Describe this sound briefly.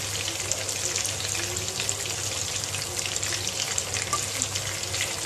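Chicken pakoras deep-frying in hot oil in a steel kadai: a steady sizzle full of small crackles and pops. A few sharper clicks come from a metal spatula knocking the pan as the pieces are turned.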